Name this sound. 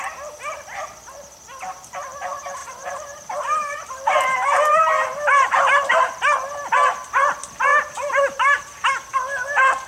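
beagles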